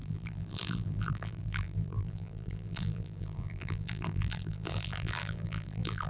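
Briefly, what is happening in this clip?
Close-miked eating sounds: chewing and mouth smacking.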